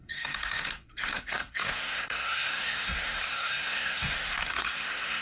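Milwaukee cordless electric screwdriver backing out the screws of an RC car's receiver box. It runs in several short bursts, then runs steadily from about one and a half seconds in.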